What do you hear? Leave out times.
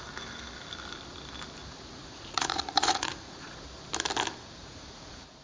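A hand wire whisk stirring flour into thick banana batter in a glass mixing bowl: rapid light clicks and scrapes of the wires against the glass.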